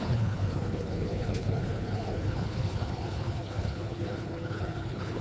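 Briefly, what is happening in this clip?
Bus running along the road, heard from inside the passenger cabin: a steady low drone with faint whining tones that rise and fall slowly.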